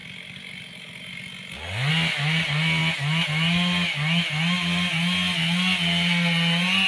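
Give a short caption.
Chainsaw idling.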